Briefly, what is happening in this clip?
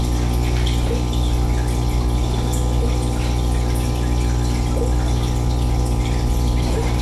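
Aquarium filter running in a shrimp tank.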